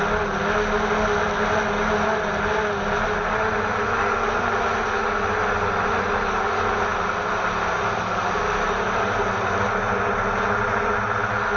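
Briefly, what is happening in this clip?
Quadcopter drone's electric motors and propellers whirring steadily in flight, heard close up from the camera mounted beneath it.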